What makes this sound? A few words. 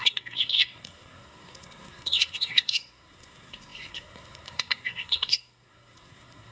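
budgie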